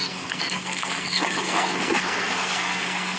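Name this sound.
waves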